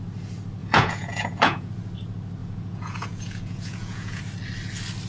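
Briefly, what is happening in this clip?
Kitchenware clinking and knocking as a cup of milk is poured into a stand mixer's steel bowl.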